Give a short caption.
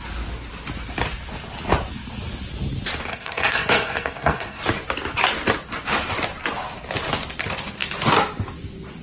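Foil wrapper of a Polaroid Color 600 film pack crinkling and tearing as it is opened by hand.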